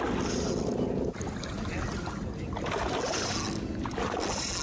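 A hooked bonefish splashing at the surface of shallow water as it is fought in, with a couple of louder splashes near the end.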